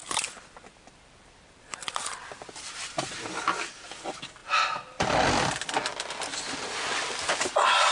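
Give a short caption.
Handling noise inside a car: scattered knocks, clicks and rustles as the camera and people shift about.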